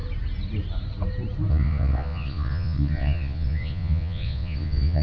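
Small birds chirping and calling, with many short notes throughout, over a steady low rumble.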